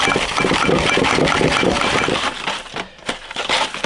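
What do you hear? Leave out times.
Hands kneading a wet mixture of minced pork, egg and cornstarch in a stainless steel bowl: rapid squelching and slapping strokes.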